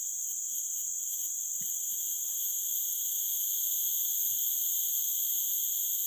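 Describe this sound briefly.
Steady chorus of forest insects.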